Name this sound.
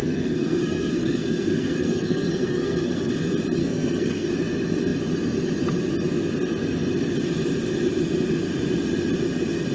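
furnace burner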